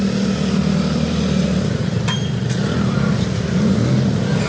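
A road vehicle running steadily, its engine rumble mixed with road and wind noise, with one short click a little over two seconds in.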